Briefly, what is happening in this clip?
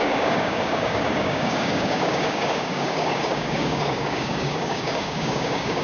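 A long container freight train rolling past at speed: a dense, steady rumble of wheels on rail, with repeated sharp clicks as the wagons cross rail joints.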